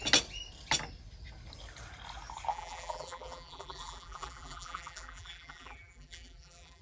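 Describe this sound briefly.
Tea poured from a ceramic teapot into a glass, rising a little in pitch as the glass fills, after a quick run of clinks as the teapot and glass are handled.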